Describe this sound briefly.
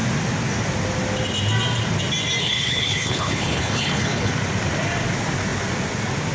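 Dense city traffic jam: the steady mixed noise of many cars, jeepneys, tricycles and motorcycles moving slowly.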